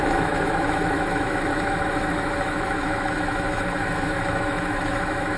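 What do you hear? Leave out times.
Jeep autocross car's engine idling steadily, heard from on the car.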